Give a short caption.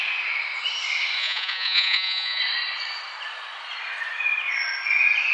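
Many birds singing and calling at once in a dense, overlapping chorus of short high calls.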